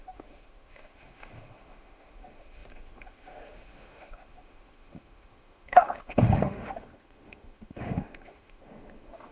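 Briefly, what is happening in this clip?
Muffled underwater sound through a waterproof camera housing: water gurgling and swishing in two longer swells, with several sharp knocks against the housing, over a faint steady hum.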